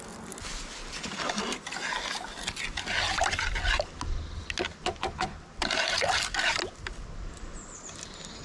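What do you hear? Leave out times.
Handling noise from rubber-gloved hands working blackberries in an enamel bowl.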